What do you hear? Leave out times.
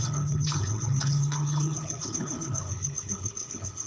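Silicone spatula stirring minced beef, vegetables and water in a metal pressure cooker pot: soft wet scraping and light clicks against the pot.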